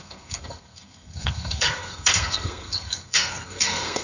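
Irregular sharp metallic clicks and clinks of a wrench working the nut and bolt of a cultivator tine. The clinks start about a second in and come every half second or so.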